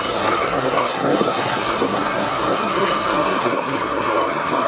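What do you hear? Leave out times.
Electric bike motor whining at speed, its pitch drifting slowly up and down as the speed changes. Steady rushing wind and tyre noise run under it.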